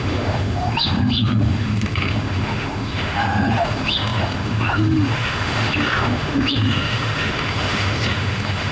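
Grey francolins giving a scattering of faint, short chirps.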